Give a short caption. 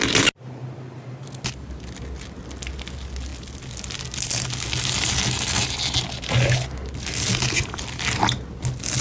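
Hands squeezing, stretching and pressing slime: a dense run of sticky crackles, pops and squelches.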